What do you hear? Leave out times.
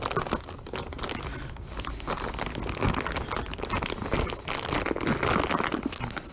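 Plastic wrap crinkling and tearing as it is peeled off a new brake rotor, along with handling of its cardboard box.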